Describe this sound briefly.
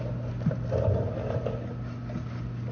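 Sharp metallic clicks and taps from a sheet-metal electrical box being fitted and screwed to a milling machine's column.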